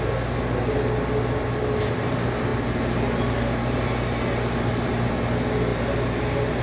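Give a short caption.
Steady machine hum and whir of indoor cooling equipment, even in level throughout.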